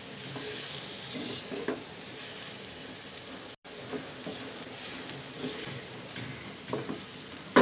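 Wooden spatula stirring and scraping vegetable and chicken filling around a frying pan, with a light sizzle of oil and swells about once a second as it is turned. A few sharp knocks near the end are the loudest sounds.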